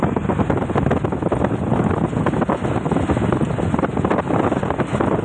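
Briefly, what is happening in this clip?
Wind buffeting the microphone as it rides in a moving vehicle, a loud steady rush that flutters constantly, with the vehicle's road noise underneath.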